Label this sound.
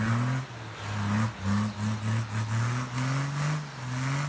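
SUV engine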